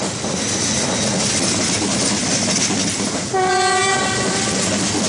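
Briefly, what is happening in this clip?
A train moving through the station with a steady running noise of wheels on rails.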